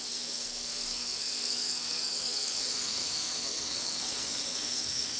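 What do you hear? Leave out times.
Airbrush spraying the sunburst color coats onto an archtop guitar: a steady hiss of air and paint.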